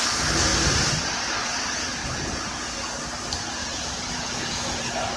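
Steady vehicle rumble and hiss with a faint low hum, louder for a moment about half a second in.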